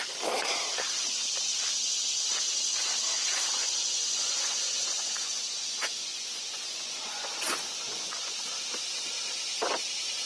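Steady high buzzing of insects that stops abruptly near the end, with a few knocks and clicks as a man steps into and sits down in a plastic boat hull.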